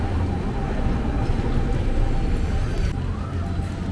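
Outdoor town-street ambience: a steady low rumble with a faint hiss and a few light clicks.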